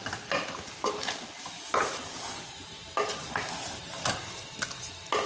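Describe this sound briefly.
Spoon stirring chicken and green beans in a metal cooking pot. About ten sharp, irregularly spaced knocks and scrapes against the pot, over a faint sizzle.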